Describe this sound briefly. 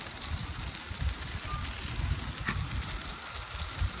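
Garden hose spraying a jet of water onto grass: a steady hiss and spatter of water.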